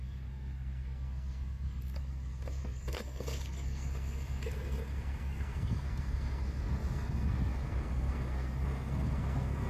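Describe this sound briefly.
Farm tractor engine running as the tractor drives up the dirt track towards the listener.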